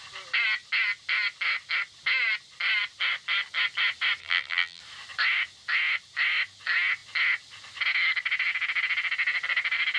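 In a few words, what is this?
duck call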